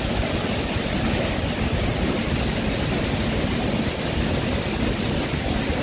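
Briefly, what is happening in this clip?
Waterfall pouring over a broad rock ledge into a pool: a steady, even rushing of falling water.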